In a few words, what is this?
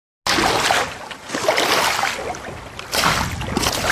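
wading footsteps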